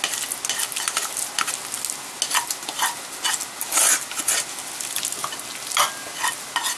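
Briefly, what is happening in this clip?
A spoon scraping and tapping in a pot of cooked oatmeal.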